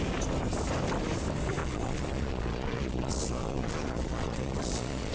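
Wind noise on an action camera's microphone and a steady low rumble from a mountain bike running fast down a dirt trail, with scattered clicks and rattles from the bike.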